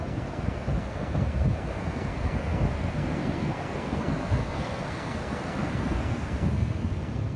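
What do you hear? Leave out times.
Heavy storm surf breaking and washing ashore in a steady roar, with gusts of wind buffeting the microphone.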